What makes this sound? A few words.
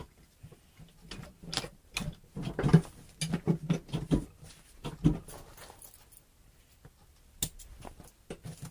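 sewing machine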